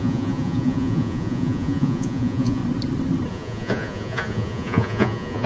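A steady low hum that stops about three seconds in, followed by a few light clicks and knocks of kitchen things being handled.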